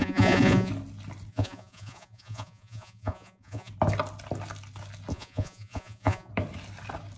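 Wooden spoon stirring and mashing a thick fish paste with coconut milk and tapioca starch in a dish, giving irregular soft scrapes and knocks against the bowl. There is one brief louder noise about half a second in.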